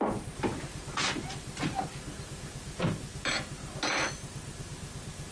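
A small glass medicine bottle and spoon being handled: a string of light clinks and knocks, the last two with a brief ringing.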